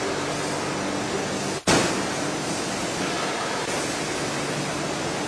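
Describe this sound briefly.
Veneer splicer machine running.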